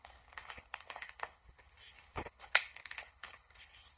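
Thin aluminium sheet crinkling and scraping in the hands as it is fitted around a shimmed spindle: a string of short, irregular rustles and taps, with one sharper click a little past halfway.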